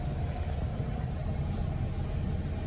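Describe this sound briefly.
Steady low rumble inside a car's cabin: engine and road noise of a car under way.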